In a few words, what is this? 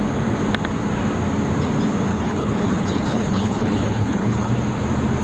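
rumble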